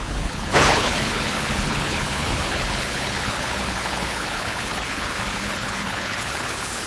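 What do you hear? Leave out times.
Torrential rain pouring steadily onto a street.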